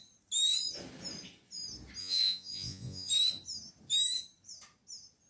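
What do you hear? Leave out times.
Portuguese harlequin canary chicks cheeping to beg for food during hand feeding.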